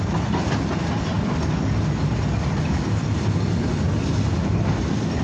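BKM-60102 tram running along the track, heard from inside the passenger cabin: a steady low rumble of wheels on rails and the car body.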